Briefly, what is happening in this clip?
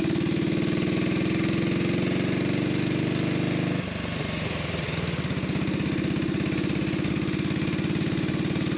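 1932 Norton 16H's 500cc side-valve single-cylinder engine running steadily under way on the road.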